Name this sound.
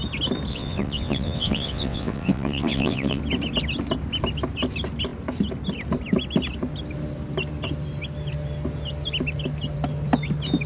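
duckling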